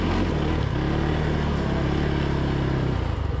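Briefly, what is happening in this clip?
Adly 500S quad's engine running at shifting revs as it pulls over gravel.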